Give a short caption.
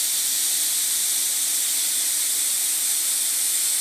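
CNC milling machine running at its highest spindle speed while a 1/16 inch end mill cuts a cam groove into a brass disk: a steady high hiss and whine.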